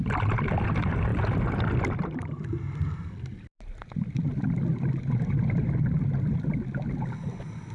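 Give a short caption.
Underwater breathing through a diver's SNUBA regulator.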